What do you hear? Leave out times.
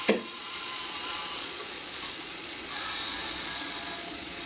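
Food sizzling as it fries in oil in a pan while it is stirred with chopsticks.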